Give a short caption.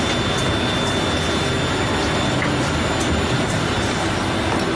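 Steady din of rigid box making machinery running in a busy exhibition hall, with a few sharp clicks from the machine's moving parts now and then.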